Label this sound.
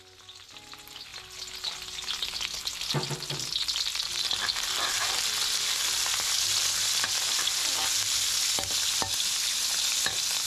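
frying food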